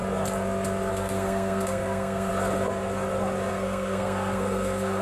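A steady machine-like hum throughout, with scattered light clicks and knocks from pangas fish being sliced and handled on a fixed upright cutting blade (boti); the sharpest knock comes about two and a half seconds in.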